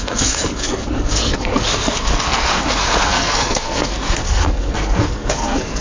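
Powdery freezer frost crunching and crackling as it is scraped up with a plastic scoop and squeezed in a gloved hand, a dense crunch in the middle giving way to many small crisp clicks.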